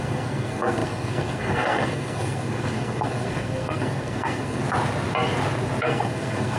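A wooden spoon stirs diced chicken and bell peppers frying in a skillet. A steady sizzle runs under irregular scrapes and knocks of the spoon against the pan, about one a second; the longest and loudest comes about one and a half seconds in.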